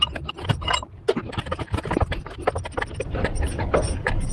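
Scattered light clicks and taps of metal parts being handled as the engine fan clutch is worked off its shaft.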